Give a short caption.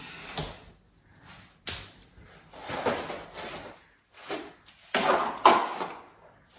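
Cardboard packaging of a flat-packed office chair being handled while unpacking: irregular rustling and scraping of small cardboard boxes, with a few sharp knocks.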